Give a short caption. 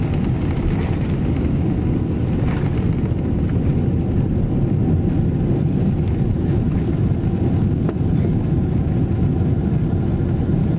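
Cabin noise of a Boeing 777-300ER rolling out on the runway after touchdown: a steady low rumble of its GE90 engines, airflow and wheels with a faint whine.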